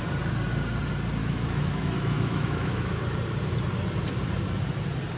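A steady low mechanical hum, like a motor running close by, with a couple of faint clicks near the end.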